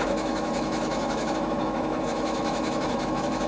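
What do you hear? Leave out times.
Orange colored pencil shading on paper: a steady scratchy sound of quick, close back-and-forth strokes as the colour is laid over the cap.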